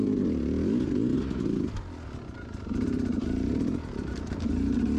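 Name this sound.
dirt bike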